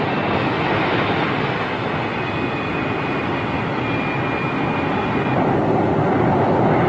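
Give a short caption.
Jet engine noise from Lockheed F-80 Shooting Star fighters' Allison J33 turbojets running on the ground: a steady, loud roar.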